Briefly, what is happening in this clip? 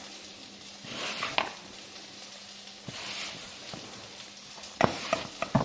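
Hands mixing puri dough, flour with blended spinach puree, in a bowl: a soft steady rustle with irregular knocks and clinks against the bowl.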